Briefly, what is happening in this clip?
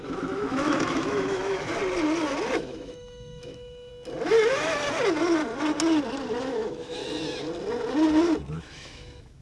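Electric motor and gears of an RC scale Jeep Cherokee XJ crawler whining, the pitch wavering up and down as the throttle changes. The sound is broken by a few sudden cuts.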